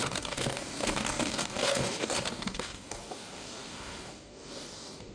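Rustling and light pattering of shredded mozzarella cheese being scattered over béchamel pasta, thinning out about three seconds in.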